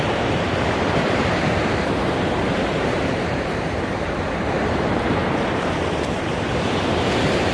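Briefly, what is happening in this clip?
Ocean surf breaking on a sandy beach.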